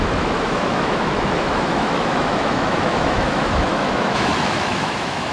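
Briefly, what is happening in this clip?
Fast mountain river rushing over rocks in whitewater rapids, a steady roar, with wind buffeting the microphone in the first part.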